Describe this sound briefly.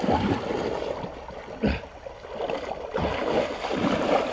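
Splashing as a person wades and works with his hands in a shallow, flowing stream: irregular splashes over the steady rush of the water.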